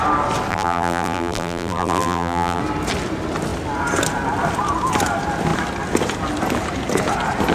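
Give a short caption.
Chatter of onlookers, with scattered footfalls of a marching guard column's boots on stone paving.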